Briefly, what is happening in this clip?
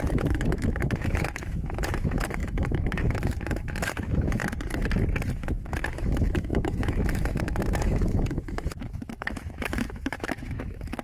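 Ice skate blades gliding and scraping over clear lake ice, a continuous crackling scrape with a low rumble underneath.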